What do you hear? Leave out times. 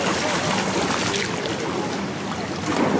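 Outdoor lake ambience: wind and small waves lapping, with irregular soft splashes.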